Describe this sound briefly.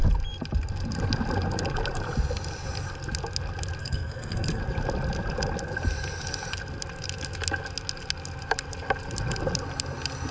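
Underwater sound through a camera housing.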